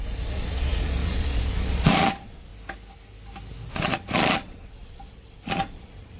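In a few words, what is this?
drill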